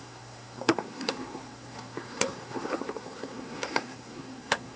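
Six sharp clicks at irregular intervals, from handling a computer's mouse and keys, with soft rustling between them over a faint low hum.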